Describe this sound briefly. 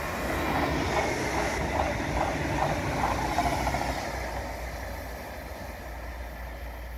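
A Stadler Flirt 3 electric multiple unit passing.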